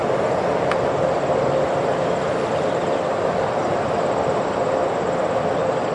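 Steady outdoor background noise with a faint, constant hum and faint insect chirping high up, likely crickets; a single brief click about half a second in.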